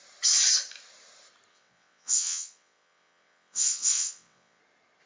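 A voice pronouncing the French consonant [s] on its own: three short hissing 'sss' sounds, the last one broken in two.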